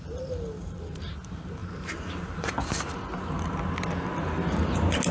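Small metal clicks and scrapes of a feeler gauge and spanner working at an engine's valve rocker arm while the valve clearance is being set, with a few sharp clicks a little after four and a half seconds in.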